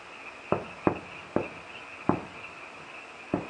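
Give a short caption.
Distant aerial firework shells bursting in irregular booms, each trailing off briefly.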